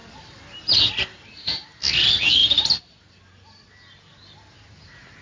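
A bird calling loudly in two bursts about a second apart, with a short call between them. Other birds chirp faintly in the background.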